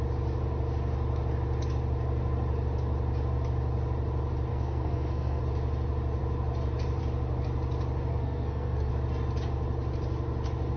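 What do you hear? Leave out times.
Passenger riverboat's engine running with a steady low hum heard on board, with occasional light clicks.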